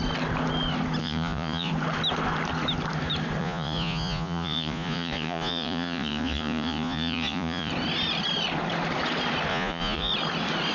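A flock of birds calling faintly, many short chirping calls overlapping one another, over a low steady hum.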